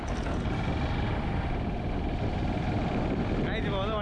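Steady, loud rumble and rush of wind buffeting an action-camera microphone outdoors. A man's voice starts just before the end.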